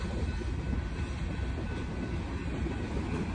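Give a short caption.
Freight train of covered hopper and tank cars rolling past at close range: a steady, loud rumble and clatter of steel wheels on the rails.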